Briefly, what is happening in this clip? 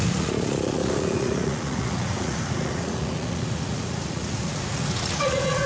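Congested road traffic: bus and truck engines running and pulling past.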